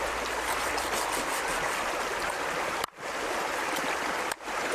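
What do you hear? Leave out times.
A shallow rocky stream rushing steadily. The water noise is broken by many brief gaps, each with a sharp click.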